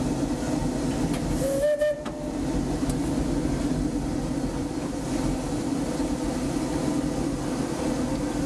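Steady rumble and hiss of the 4-4-0 steam locomotive C.K. Holliday under way, heard from inside its cab. About one and a half seconds in, a short tone sounds for about half a second.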